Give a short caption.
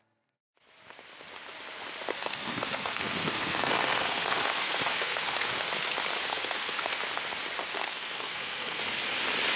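Heavy rain falling steadily, a dense patter of drops on a surface.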